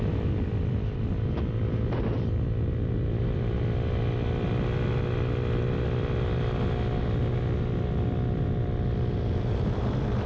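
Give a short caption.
Small-displacement mini motorcycle engines running on the move under heavy wind buffeting on the microphone.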